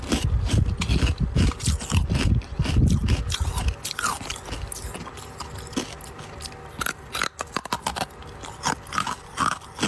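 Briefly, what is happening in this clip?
Carbonated white ice being bitten and chewed close to the microphone: a steady run of crisp, irregular crunches.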